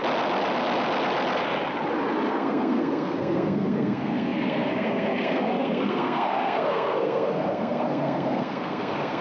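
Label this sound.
jet aircraft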